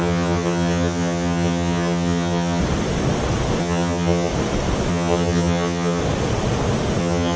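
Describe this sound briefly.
Steady rush of a swollen mountain stream flowing over rocks close by.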